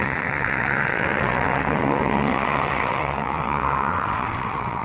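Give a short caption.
Outdoor road traffic.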